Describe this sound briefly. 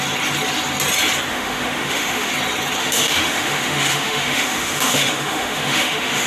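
A metal spoon stirs and scrapes chopped capsicum frying in a small kadhai on an induction cooktop, over a gentle sizzle.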